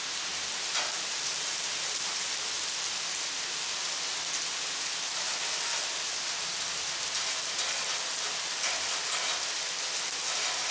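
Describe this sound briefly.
Steady rain falling, slowly growing louder.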